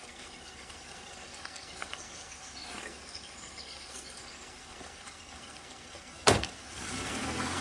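Car engine running and pulling away, getting louder in the last couple of seconds, preceded by a single sharp bang about six seconds in.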